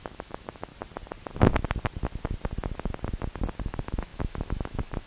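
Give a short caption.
Needle EMG loudspeaker playing spontaneous muscle fiber activity, fibrillation potentials and positive sharp waves: a dense, irregular crackle of small clicks with an occasional louder pop, like rain on a tin roof. It is the sign of muscle fibers that have lost their nerve supply after severe axonal injury.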